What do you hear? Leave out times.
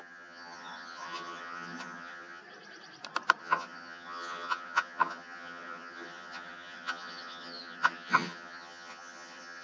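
Open-savanna ambience: a steady insect drone with small birds chirping, broken by sharp snaps and clicks about a dozen times, several in quick pairs.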